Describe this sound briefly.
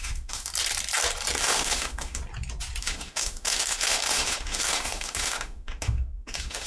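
Foil trading-card pack wrappers being torn open and crinkled, in repeated irregular bursts of rustling.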